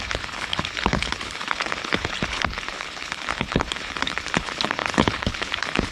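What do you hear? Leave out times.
Rain falling on an umbrella: a steady hiss of rainfall with frequent sharp, irregularly spaced drop impacts, some much louder than the rest.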